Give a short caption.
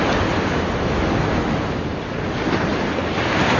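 Wind gusting across the microphone over a rough sea, with waves rushing and breaking in a steady noise.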